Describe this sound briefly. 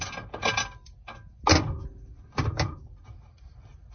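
Steel swivel-seat base plate knocking and clunking against the seat mount as it is lifted and shifted to line up the bolt holes: a string of irregular sharp metal knocks.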